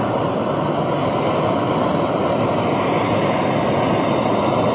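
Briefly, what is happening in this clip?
Loud, steady machine noise that changes abruptly in tone a few times.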